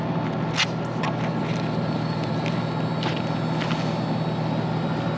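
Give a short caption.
A steady low hum with wind-like noise, and scattered short clicks and rustles as a fabric roof shade is unrolled and its tie-down straps tensioned.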